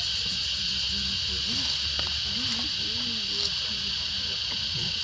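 Steady high-pitched chorus of insects trilling, with one sharp click about three and a half seconds in.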